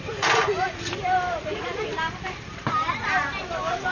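Outdoor market bustle: people's voices talking over a low steady hum, with a brief loud noisy burst about half a second in and a single sharp click near the three-second mark.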